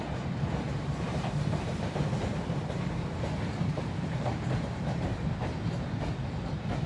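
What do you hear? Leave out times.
Steam locomotive GWR 7820 Dinmore Manor, a two-cylinder Manor-class 4-6-0, passing at speed with a short goods train.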